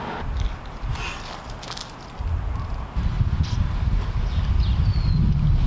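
Wind buffeting the microphone outdoors: a low rumble that grows markedly stronger about two and a half seconds in, with a few faint clicks.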